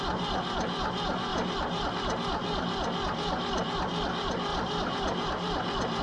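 Starter cranking the cold three-cylinder engine of a 1966 Ford 4000 tractor. It turns over in a steady, even rhythm of about six compression pulses a second, and the engine does not catch.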